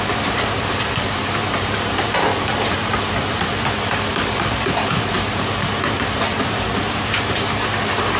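Wire whisk beating a runny yellow mixture in a bowl, its wires clicking and tapping irregularly against the bowl. One louder knock comes about two seconds in, over a steady low hum.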